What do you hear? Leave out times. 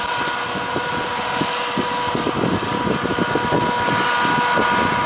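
Takakita SMR1020 harvester running in the field: a steady mechanical whine with irregular knocking and rattling from the working machinery.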